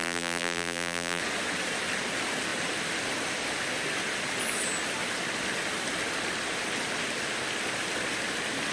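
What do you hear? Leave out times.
Steady rushing of a shallow stream running over rocks and stepping stones, mixed with the low hum of city traffic.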